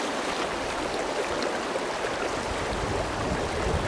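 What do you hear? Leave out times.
Shallow river running steadily over stones.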